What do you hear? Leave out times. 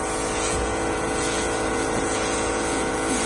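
Small electric air compressor running steadily, a hum with many tones, under the hiss of a compressed-air blow gun blowing dust out of a vehicle's cylindrical air filter element from the inside.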